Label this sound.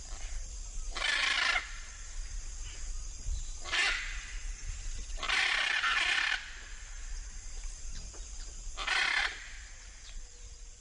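macaw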